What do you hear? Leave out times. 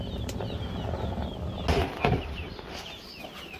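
Birds chirping rapidly and continuously, with a few sharp clicks scattered through.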